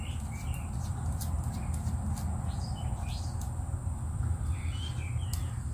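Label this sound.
hand tool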